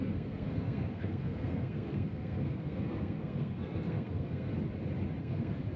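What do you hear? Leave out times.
Steady, loud cabin noise of a jet airliner in flight: the underwing turbofan engine and rushing airflow heard from inside the cabin, with a faint steady high whine over the low noise.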